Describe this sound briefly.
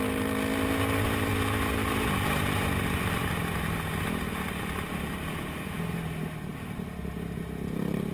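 Dirt bike engine being ridden, its pitch rising and falling with the throttle.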